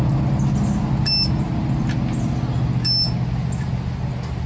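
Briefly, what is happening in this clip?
Stove blower fan humming steadily and slowly fading out.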